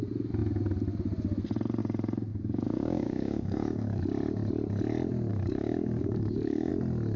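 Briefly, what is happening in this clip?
Apollo RFZ 125 pit bike's small four-stroke engine running under the rider, its pitch rising and falling over and over as the throttle is blipped and rolled on and off.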